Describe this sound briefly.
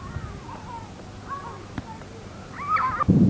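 Distant high-pitched shouts and squeals of children at play.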